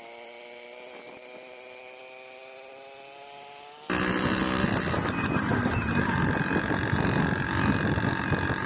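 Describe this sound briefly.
A moving motor vehicle, heard from on board.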